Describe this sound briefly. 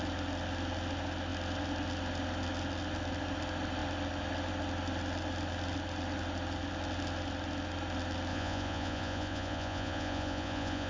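A single-engine Cessna's piston engine and propeller running steadily in flight, a constant low drone heard from inside the cockpit.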